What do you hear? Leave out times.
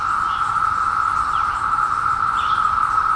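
Chorus of 17-year periodical cicadas massed in woodland: a steady, unbroken drone at one pitch. Songbirds chirp briefly over it now and then.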